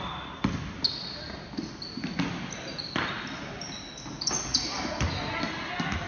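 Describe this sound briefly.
Basketball bouncing on a hardwood gym floor during play, with voices of players and spectators calling out, echoing in a large gym.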